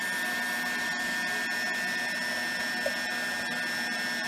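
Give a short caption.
Steady whirring hiss of the vacuum source feeding a player-piano pouch dishing tool, running throughout.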